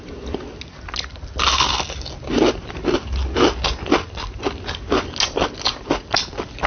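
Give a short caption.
Close-miked eating by hand: chewing and crunching of fried food, with many short sharp crunches throughout.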